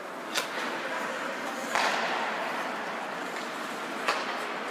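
Ice hockey play heard from the stands: a steady wash of skates on ice and rink noise, broken by three sharp clacks of stick and puck, the loudest about two seconds in.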